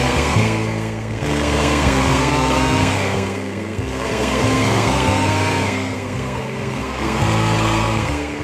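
Stihl two-stroke chainsaw cutting through brush and small limbs. The engine revs up and falls back about four times, its pitch rising and dropping with each squeeze of the throttle.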